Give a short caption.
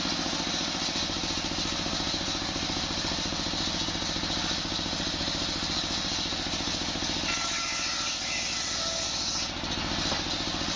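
Stationary single-cylinder diesel engine running steadily, belt-driving a table circular saw as its blade rips lengthwise through a jackfruit-wood plank.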